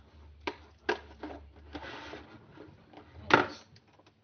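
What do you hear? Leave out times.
Green plastic spatula scraping and tapping in a square metal baking pan as grated sweet-potato batter is spread and smoothed: a string of short knocks and scrapes.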